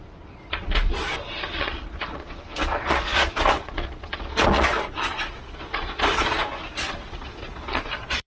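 Depron foam wing and fuselage handled and pressed together: irregular rubbing, scraping and clicking of foam parts, with a sharper knock about halfway through. The sound cuts off abruptly near the end.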